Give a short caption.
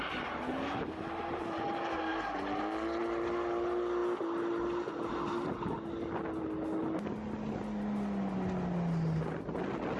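Drift car engine revving up and down with the throttle through a drift run, with tires squealing and skidding.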